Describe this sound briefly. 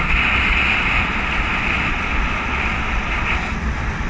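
Wind rushing over the microphone of a camera riding on a moving bicycle, gusting and fluttering, with the steady rush of tyres on an asphalt path.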